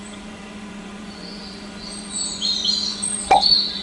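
Birds chirping in short high calls from about halfway through, over a faint steady hum, with one sharp click near the end.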